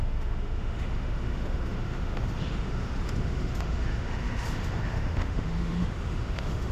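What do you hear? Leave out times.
City street traffic noise: a steady low rumble of cars and trucks, with a few scattered light clicks.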